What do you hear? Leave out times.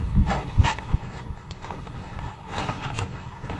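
Hands handling a cardboard doll box with a clear plastic window: irregular light taps and clicks against the box over a low rumble of handling noise.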